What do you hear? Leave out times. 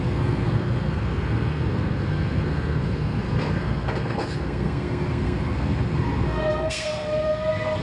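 Steady, loud din of the machinery of a 2000 HP SCR drilling rig, heavy in the low end.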